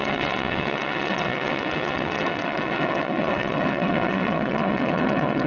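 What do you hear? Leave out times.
Jet engines of an Avro Vulcan bomber and the Red Arrows' Hawk jets flying past together in formation.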